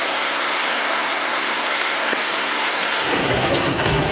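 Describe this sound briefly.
Heavy rain falling steadily, a dense hiss of rain on surfaces that shifts slightly in tone at several cuts.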